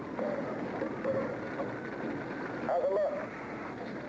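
Indistinct, muffled voices over a steady rushing background noise, with a brief louder vocal sound about three seconds in.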